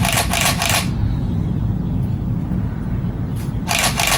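Camera shutter firing in burst mode: two quick runs of about four evenly spaced clicks each, one at the start and one near the end, over a low steady background noise.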